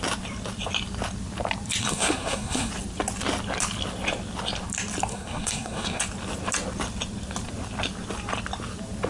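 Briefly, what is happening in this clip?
Close-miked chewing and mouth clicks of a person eating khichuri and chicken curry by hand.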